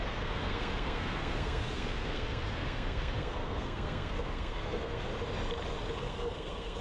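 Gravel bike riding on a dirt and gravel trail: wind rushing over the action camera and the 38 mm Panaracer GravelKing SS tyres rolling, a steady loud rush heaviest in the low end. A faint hum comes and goes under it.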